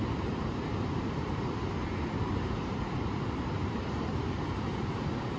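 Steady rush of Pacific surf breaking along the beach, a continuous noise heaviest in the low end with no single wave standing out.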